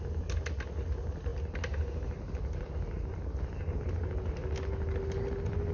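Electric scooter rolling along a wooden plank boardwalk: a steady low rumble of wheels and wind, with a faint motor whine that shifts pitch about halfway through, and a few sharp clicks.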